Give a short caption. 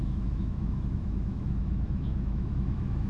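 Diesel engine of a Hino Blue Ribbon KC-HU2PMCE city bus running at a steady, unchanging note.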